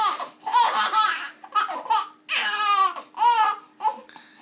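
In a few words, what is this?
baby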